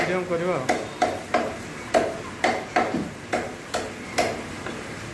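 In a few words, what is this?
cleaver chopping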